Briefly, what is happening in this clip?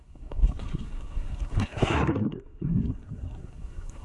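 Underwater sound picked up by a diver's camera.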